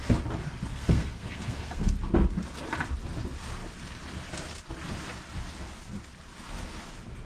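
Irregular scraping and rustling of a caver's muddy suit and helmet rubbing against rock while crawling through a tight cave squeeze, with scattered knocks and scuffs.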